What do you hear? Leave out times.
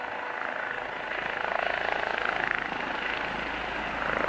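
Eurocopter EC135 helicopter hovering low over snow, its main rotor and twin turbine engines running loud and steady.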